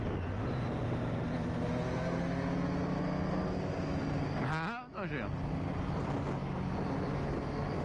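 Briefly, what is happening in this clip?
Motorcycle engine accelerating hard, its pitch climbing in rising sweeps through the gears, under heavy wind rush on the helmet microphone.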